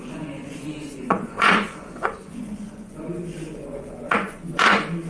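Small metal parts clinking against each other on a workbench: two groups of three sharp clicks, the loudest about one and a half seconds in and again near the end.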